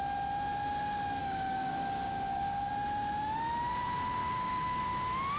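iFlight Nazgul5 Evoque FPV quadcopter's brushless motors whining as throttle is added; the pitch climbs in steps, most steeply near the end. Steady rushing wind noise runs underneath.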